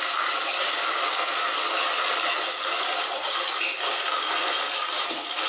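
Dried red chilies being chopped in a hand-cranked plastic chili cutter: a continuous dry crackling of many small cuts as the crank is turned steadily.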